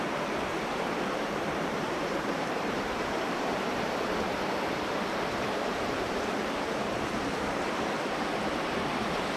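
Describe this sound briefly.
Steady rush of running water in a limestone cave.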